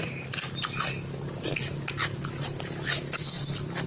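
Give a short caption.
Close-miked eating sounds: chewing, lip smacks and irregular wet clicks as boiled beef tail is pulled apart by hand and eaten.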